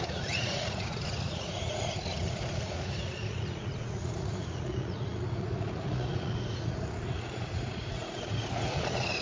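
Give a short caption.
Electric motor of a Thunder Tiger Jackal 1/10-scale 4WD RC desert buggy whining up and down in pitch as the buggy speeds up and slows on a dirt track, over a steady low hum.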